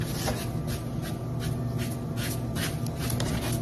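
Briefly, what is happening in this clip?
Dry flat paintbrush brushing over a chalk-painted plastic pumpkin in many quick, short strokes, dusting off baking soda to give an aged terracotta look.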